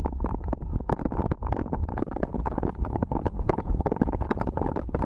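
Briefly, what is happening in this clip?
Mountain bike rolling off from a standstill on a dirt and gravel road.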